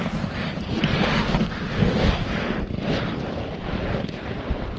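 Wind buffeting the microphone as a rough, steady rumble and hiss, with a few scattered knocks and rustles.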